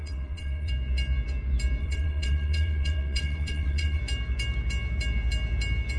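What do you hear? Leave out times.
Diesel locomotives rumbling past.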